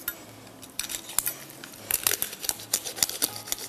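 A sharp chef's knife cutting along the rib bones and cartilage of a raw, spatchcocked turkey, making a string of irregular crisp snaps and clicks as the bones crack.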